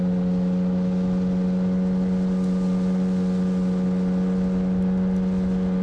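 Outboard motor pushing an inflatable boat along, running at a constant throttle with a steady, unchanging hum.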